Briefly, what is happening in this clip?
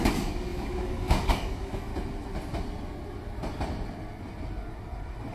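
Meitetsu 3700 series electric train pulling away from a station: its motor whine climbs slowly in pitch in several tones as it speeds up, while the wheels click over the rail joints.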